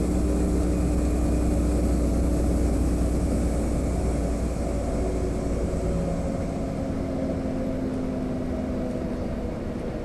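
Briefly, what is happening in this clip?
Bus engine and tyre noise heard from inside the moving bus's cabin: a steady deep drone with an engine tone that slowly falls in pitch as it gradually gets quieter.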